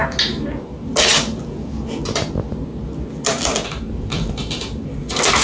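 Notebook paper rustling and scratching in three short bursts as a small parrot moves about on the open pages.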